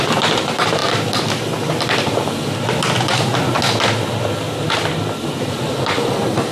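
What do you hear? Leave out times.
Wheeled push floor sweeper rolling over concrete and picking up loose screws and debris: a low hum under many sharp clicks and rattles.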